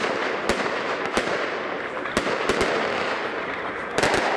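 Evolution "Golden Sander" firework shooting loud gold bursts: about seven sharp bangs at irregular intervals, two of them close together near the end, over a continuous crackling hiss.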